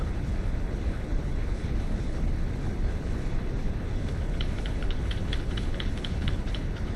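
Steady low rumbling noise, with a quick run of light ticks in the second half.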